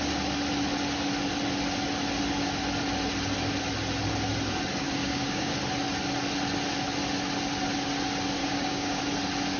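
Old factory 12-volt RV roof vent fan running at its one speed on a full 12 volts: a steady rush of air with a steady two-tone hum, heard in the small enclosed shower it vents. A low rumble underneath fades about four and a half seconds in.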